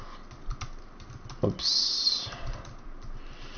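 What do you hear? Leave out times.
Typing on a computer keyboard: irregular key clicks and taps as a search phrase is entered.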